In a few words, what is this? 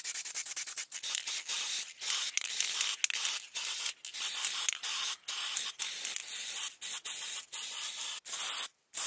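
spray paint can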